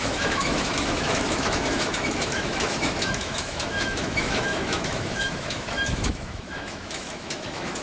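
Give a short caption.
Continuous clattering and rattling of a railway station's metal structures and overhead-wire gantries shaking in a strong earthquake.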